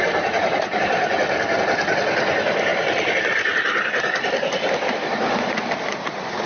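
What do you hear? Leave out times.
A 1/8-scale ride-on miniature train rolling along its track: a steady rumble of steel wheels on the rails.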